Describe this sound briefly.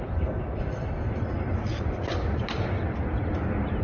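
Outdoor ambience with a steady low rumble.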